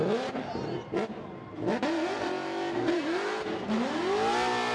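Ford Mustang and Chevrolet Camaro drift cars' engines revving hard in three rising sweeps, then held at high revs, with spinning tyres hissing in clouds of smoke as the cars pull away.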